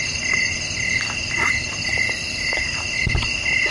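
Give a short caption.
Night chorus of crickets: steady high trills.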